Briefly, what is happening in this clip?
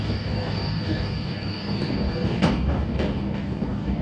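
Interior running sound of a JR Kyushu 811 series electric train's motor car.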